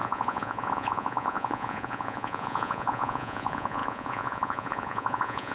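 Dry ice bubbling in water in a small cauldron: a steady stream of rapid little pops and gurgles.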